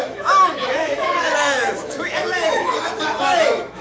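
Several people talking over one another: overlapping crowd chatter in a room.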